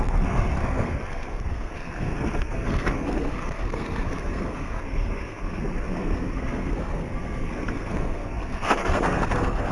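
Wind buffeting a mountain biker's camera microphone and the bike rumbling over a dry, bumpy dirt trail: a loud, low, rough noise with irregular knocks, growing harsher near the end.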